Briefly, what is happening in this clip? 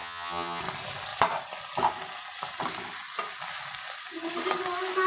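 Chopped capsicum and onion frying in oil in an aluminium pot, hissing steadily, while a steel spoon stirs the vegetables and clicks and scrapes against the pot's sides.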